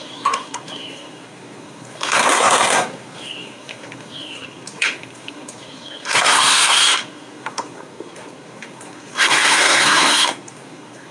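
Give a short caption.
A cordless power driver backs screws out of a wooden chair in three short runs.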